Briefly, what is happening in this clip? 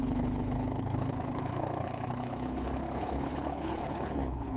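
Royal Enfield Himalayan's single-cylinder engine running steadily while the bike is ridden through traffic, its pitch rising and falling a little with speed, over a steady rush of road noise.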